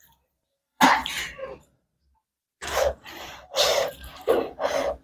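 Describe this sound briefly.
Close-miked mouth and breath sounds of a person eating by hand: a series of short, noisy bursts with silence between them.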